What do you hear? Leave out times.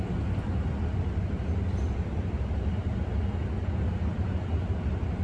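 Diesel train engine running steadily with a low, even hum, heard around the locomotive and passenger cars at a station platform.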